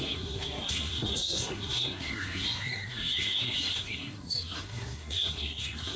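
Eating by hand: fingers mixing soft rice on a metal plate, with wet chewing and lip smacks in short, irregular clicks. A low, steady hum runs underneath.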